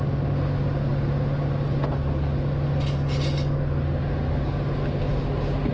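Loud steady low machine hum throughout, with a short clattering rattle about two and a half seconds in, and a faint click just before it.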